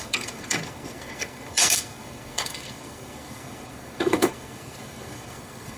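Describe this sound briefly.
Irregular sharp clicks and taps of hands handling plastic and metal parts inside an opened LCD TV during reassembly, about a dozen in all.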